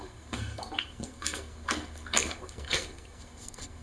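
German shepherd lapping water from the bottom of a bathtub: a run of irregular wet laps, about two a second, some louder than others.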